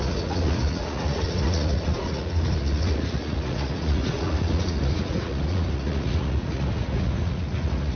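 Freight train of covered hopper and tank cars rolling through a grade crossing: a steady low rumble of steel wheels on rail, with a few light clanks and knocks here and there.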